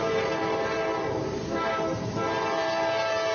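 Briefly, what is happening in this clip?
SNCF TGV Sud-Est train horn sounding loud and continuously.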